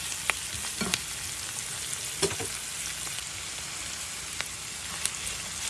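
Shrimp, onion and green beans sizzling in oil in a frying pan, a steady hiss broken by scattered sharp clicks as a spatula stirs and taps the pan.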